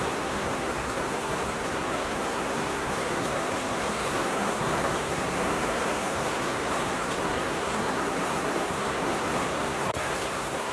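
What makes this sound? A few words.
rain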